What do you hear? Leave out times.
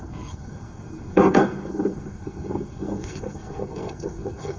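Metal clinks and clunks from handling parts and tools around the EGR valve of a 2006 Suzuki Liana 1.6.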